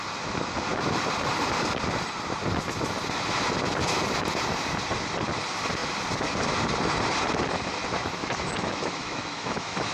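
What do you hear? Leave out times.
Passenger train running at speed, heard at the side of a coach: a steady rumble of wheels on the rails with scattered clicks and rattles, mixed with wind on the microphone.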